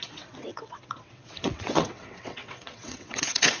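Gift wrapping paper being handled and crinkling, then ripped open with a loud tear near the end.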